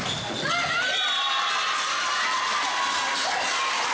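Volleyball players shouting and cheering as a rally ends, with a ball hit thumping in the first half-second.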